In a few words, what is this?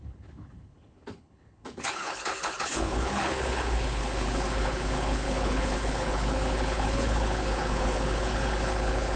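car engine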